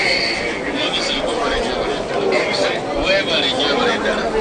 owinomarket, Kampala, Uganda - owino out
walking in owinomarket, recorded with a zoom h2